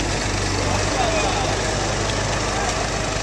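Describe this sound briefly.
A vehicle engine idling steadily.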